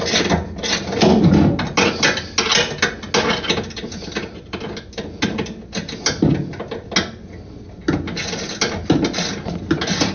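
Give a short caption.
Ratchet wrench clicking in quick runs as bolts on a Speed Queen washer's brake assembly are turned, with a few louder metal knocks among the clicks.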